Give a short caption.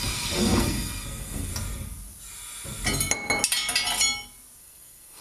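Loose steel U-bolts dropping out of a truck's leaf-spring mount and clanking onto a concrete floor.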